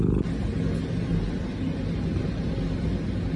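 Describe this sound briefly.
Domestic cat purring loudly and steadily while being stroked, breaking into two meows that rise and fall.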